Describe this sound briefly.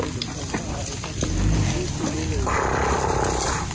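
Elephants rumbling close by.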